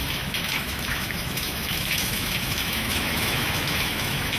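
Heavy hurricane rain pouring down onto wet pavement in a steady hiss, with gusts of wind rumbling low on the microphone.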